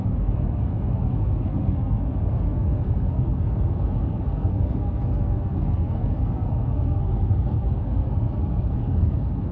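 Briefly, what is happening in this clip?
Steady low rumble of road and engine noise inside a car cruising at highway speed.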